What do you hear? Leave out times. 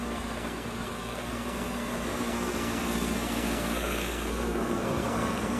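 Road traffic: a motor vehicle rumbling past.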